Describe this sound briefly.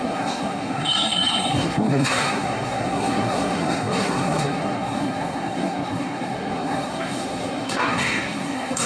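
Rapid metal tapping and scraping on a stainless steel water tank as copper tubing is soldered onto it with a heavy soldering iron.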